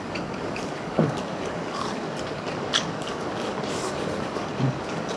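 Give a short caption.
Close-up eating sounds: bites into crispy deep-fried chicken drumsticks and crispy pata, and chewing. Scattered sharp crunches throughout.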